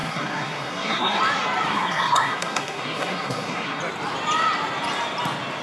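Echoing hubbub of a busy indoor volleyball hall: many overlapping voices, with short sneaker squeaks on the court and a few sharp ball hits, the loudest about two seconds in.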